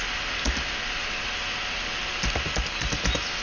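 Typing on a computer keyboard: a couple of separate keystrokes, then a quick run of about eight keys about two seconds in.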